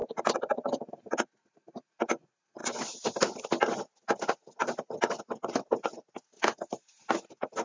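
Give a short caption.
Wooden spoon knocking and scraping against an aluminium saucepan as thick cabbage fufu dough is mashed and turned, a run of irregular taps with a couple of longer scrapes. It is stirred continually to keep the dough from sticking to the bottom of the pot.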